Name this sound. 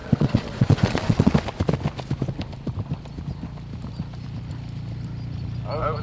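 horse hooves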